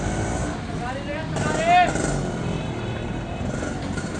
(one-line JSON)
{"title": "Saddar Town, Karachi, Pakistan - Traffic zooming past Traffic (horns, small engines etc)", "date": "2015-10-08 08:37:00", "description": "Recorded by the roadside at rush hour. The traffic in Karachi is very dense, formed of cars, vans, motorbikes, rickshaws and carts pulled by animals.\nRecorded using a Zoom H4N", "latitude": "24.84", "longitude": "67.04", "altitude": "13", "timezone": "Asia/Karachi"}